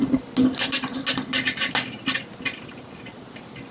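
Plastic K'NEX rods and connectors clicking and rattling as they are handled and snapped onto a model: a quick, irregular run of light clicks over the first two seconds or so.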